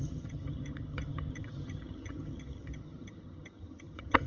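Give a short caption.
Car driving over an icy, slushy road, heard from inside the cabin: a steady low road rumble with irregular ticking and clicking throughout.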